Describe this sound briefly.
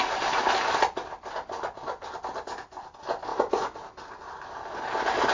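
Omega 80266 boar-bristle shaving brush swirled through soap lather in a tub: a wet, scratchy rasp.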